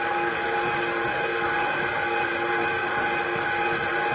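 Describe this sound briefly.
A steady mechanical running sound with several held tones over a noisy hum, unchanging throughout.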